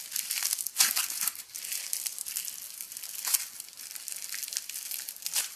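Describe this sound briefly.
Kuglevoks pearl clay, a soft modelling clay packed with tiny foam beads, being squeezed and stretched by hand. Its beads give off a quiet, irregular crackling.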